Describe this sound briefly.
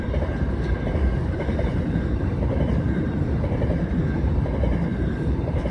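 Freight train of container wagons passing close by.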